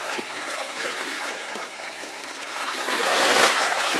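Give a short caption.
Ocean waves breaking and washing up a sandy beach.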